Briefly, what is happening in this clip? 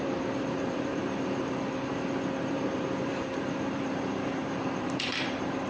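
Steady hum of a running kitchen appliance.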